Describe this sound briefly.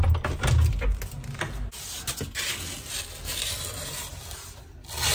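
Rubber door sweep being handled and pushed into place along the bottom of a door, rubbing and scraping against the door and tile floor.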